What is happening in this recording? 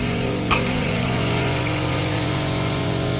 Espresso Coffee Machine